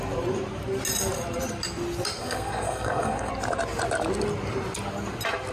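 Metal cutlery clinking against a plate as someone eats, a few sharp clinks with the sharpest near the end, over a murmur of voices.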